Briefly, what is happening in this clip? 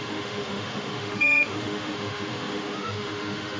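A siren wailing in two slow rises and falls.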